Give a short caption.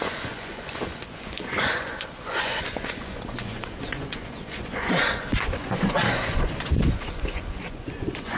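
Scattered small knocks and clatter of cooking things being handled by an open wood fire, with a wok heating on the flames.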